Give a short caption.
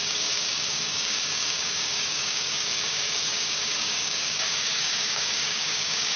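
Minced pork and garlic sizzling in oil in a nonstick frying pan, stirred with a wooden spatula that gives a few light knocks and scrapes against the pan.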